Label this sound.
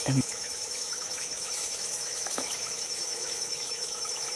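insects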